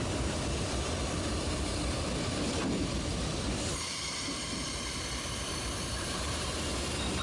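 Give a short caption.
GE B23-7 diesel locomotives passing close by, their diesel engines running over steady wheel-on-rail noise.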